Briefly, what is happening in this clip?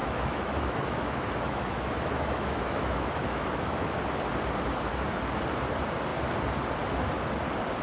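Mountain stream water rushing over rocks: a steady, even rush with no changes.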